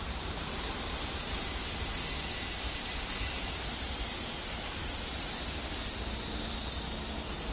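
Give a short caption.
Steady background noise: a low rumble with a hiss over it, no distinct events.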